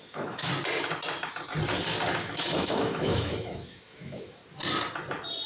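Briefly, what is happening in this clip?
Domestic sewing machine stitching cotton mask fabric in short, stop-start runs, with clicks and knocks from the machine's mechanism and the cloth being shifted between runs.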